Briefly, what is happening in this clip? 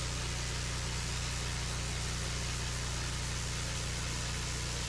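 Hustler 4200 psi gas-engine pressure washer running steadily, with the wand's high-pressure spray hissing against a concrete driveway.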